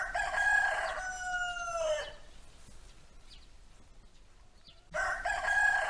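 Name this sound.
rooster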